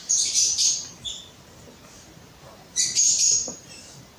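Close-up eating sounds of a person chewing soft, sugar-topped ensaymada bread: wet smacking clicks in two short clusters, one at the start and another about three seconds in.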